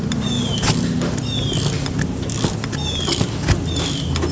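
A ratchet on the crankshaft pulley bolt turning a Honda J-series V6 over by hand: faint, irregular clicks and a few short, high, falling squeaks.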